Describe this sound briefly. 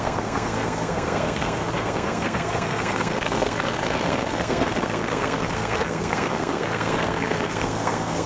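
49cc Huasheng CVT scooter engine running steadily at cruising speed, its low hum holding an even pitch throughout, under a constant rush of wind on the handlebar-mounted microphone.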